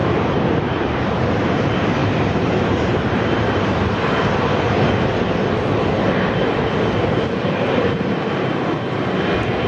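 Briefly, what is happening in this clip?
Airbus A321 jet airliner's engines at takeoff thrust: a steady rushing jet noise as it rolls down the runway and climbs away.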